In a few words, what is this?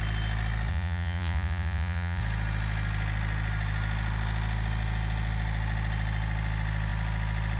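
backhoe engine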